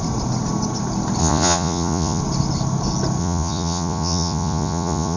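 Hydraulic excavator's diesel engine running steadily under load as its bucket pushes and levels loose soil, with a brief louder noise about one and a half seconds in.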